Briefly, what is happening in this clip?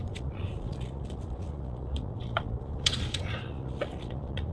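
Cut logs knocking and scraping as they are lifted off a hand cart and set onto a woodpile: several sharp wooden knocks with lighter clatter and rustling of dry leaves between them, over a steady low rumble.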